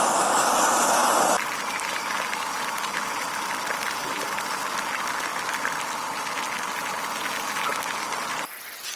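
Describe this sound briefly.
Backpacking gas canister stove: gas hissing as the valve is opened.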